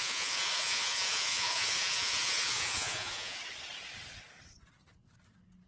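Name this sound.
angle grinder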